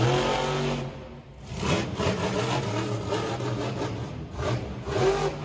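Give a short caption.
Monster trucks' supercharged V8 engines revving hard.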